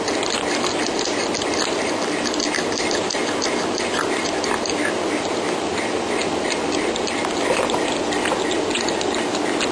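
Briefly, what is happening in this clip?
Calico cat chewing meat: irregular sharp clicks and snaps of its teeth.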